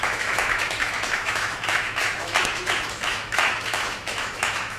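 Congregation applauding, a ragged spatter of handclaps that swells and fades away near the end.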